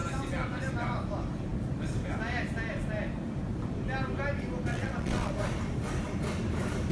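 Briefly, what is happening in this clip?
Voices calling out from around a grappling mat over a steady low rumble of the hall.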